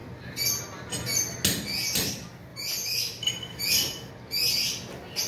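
Hand sanding of a plastered ceiling: short rasping strokes at about two a second, in an uneven rhythm.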